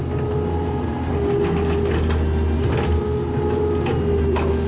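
Mini excavator's diesel engine running steadily under load with a constant whine as the bucket digs a trench, with several short sharp knocks and scrapes from the bucket working the soil.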